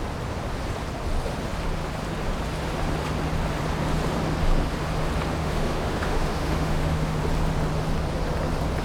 岐頭碼頭, Baisha Township - In the dock
In the dock, Waves and tides
Zoom H6 + Rode NT4